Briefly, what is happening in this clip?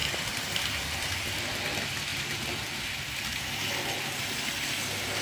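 N gauge model train running along the track: a steady whir of the small motor with the rumble of wheels on the rails.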